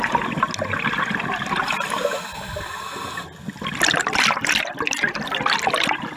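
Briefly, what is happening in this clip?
Scuba regulator breathing underwater: exhaled bubbles rushing and gurgling past the diver's head in long bursts, broken by short quieter gaps at each inhalation.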